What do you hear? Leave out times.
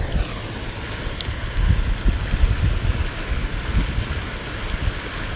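Wind buffeting the microphone in uneven gusts, over a steady splashing hiss from a pond fountain.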